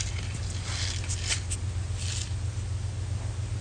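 Sequins and glitter shaken inside a shaker card's foam-taped acetate window, giving a few faint, brief rattling rustles.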